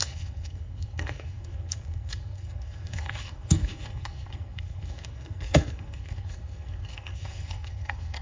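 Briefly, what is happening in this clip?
Utility knife blade scraping and picking at the bare metal tang of an old knife: a string of irregular short scrapes and clicks over a steady low hum.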